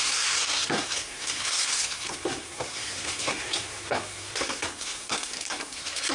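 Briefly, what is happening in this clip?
A metal spoon scraping and knocking against a plate and a plastic bottle, with irregular clicks, taps and scrapes of handling.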